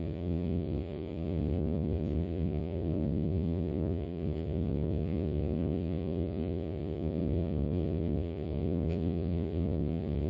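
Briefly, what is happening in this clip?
Wind buffeting the microphone of a body-mounted camera on a mountain bike riding along an asphalt road: a steady, loud low rumble.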